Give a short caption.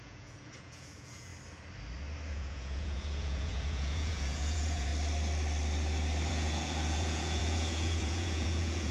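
Heavy loaded truck's diesel engine working hard up a steep, sharp bend.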